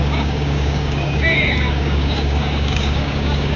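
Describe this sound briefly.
Steady low drone of sugar-factory machinery.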